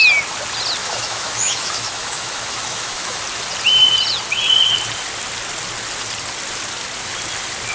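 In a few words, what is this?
stream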